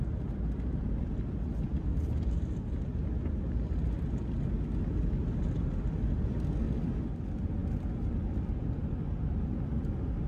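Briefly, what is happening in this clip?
Shallow river water running over rocks, faint and brief.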